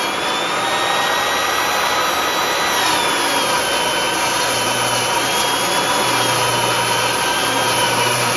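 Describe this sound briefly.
Table saw ripping a 2x6 lengthwise, its blade whine wavering in pitch under load.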